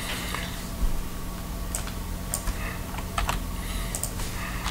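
Computer keyboard typing: irregular keystrokes with short pauses between them.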